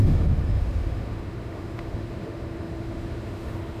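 Steady outdoor background noise picked up by a live field microphone: a low rumble and hiss with a faint steady hum, louder for the first second and then even.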